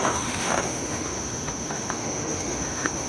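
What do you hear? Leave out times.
A steady, high-pitched chorus of night insects keeps up throughout.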